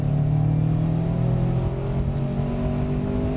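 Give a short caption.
Subaru Impreza WRX STI's turbocharged flat-four making a full-throttle pull in fourth gear from about 2,500 rpm, heard inside the cabin.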